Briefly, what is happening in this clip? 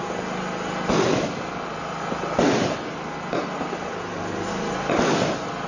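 Automatic consumer fireworks compound (Ardi Showbox Fascination) firing in sequence.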